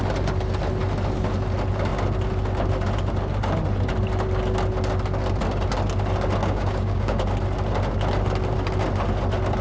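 Rain striking a vehicle's windows and body: a dense patter of individual drop hits over a steady rushing noise, with a steady low hum underneath.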